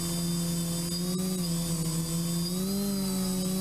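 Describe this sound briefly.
Dead-cat-frame quadcopter's electric motors and propellers buzzing steadily in flight, heard close from the camera on the frame.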